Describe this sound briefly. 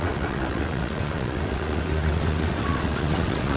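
Freight cars of a passing mixed freight train rolling by close at hand: a steady rumble of steel wheels on rail, dense with wheel clicks over rail joints, and a faint steady high ring.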